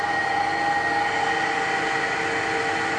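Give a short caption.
2006 Runmaster RUN 330x1000RR precision tool room lathe running with the carriage on power feed at its maximum feed rate: a steady gear whine with several held tones over a mechanical hum.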